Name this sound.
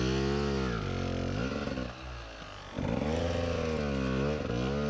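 dirt bike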